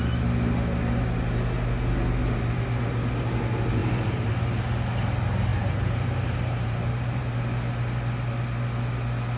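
A steady low hum that runs unchanged, with no clear bird calls. A faint short chirp comes right at the start.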